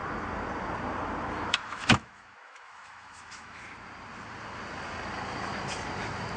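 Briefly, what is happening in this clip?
Handling noises on a BMW X5's body: scattered clicks.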